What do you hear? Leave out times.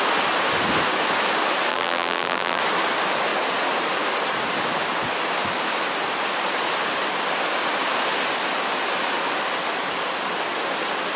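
Hurricane wind and heavy rain blowing as a steady rushing noise, with gusts now and then buffeting the microphone in low thumps.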